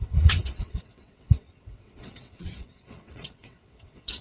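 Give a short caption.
Mascara tube and small plastic makeup items being handled: faint, scattered little clicks and light rustling.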